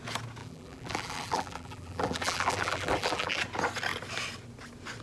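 Paper rustling with small clicks as a page of a hardcover picture book is turned and the book is handled, mostly in the middle few seconds.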